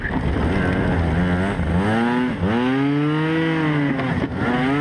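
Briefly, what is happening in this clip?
Racing kart engine heard from on board, revving up along the straights and dropping in pitch when lifting off for the bends.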